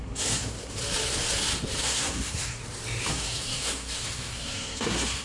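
Rustling and handling noise as things are moved about on a plastic tray, over a steady low hum.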